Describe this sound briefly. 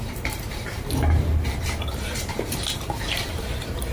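Close-up chewing and mouth sounds of a person eating spicy crab curry with rice by hand, with scattered sharp clicks and cracks as bits of crab shell are bitten and picked apart.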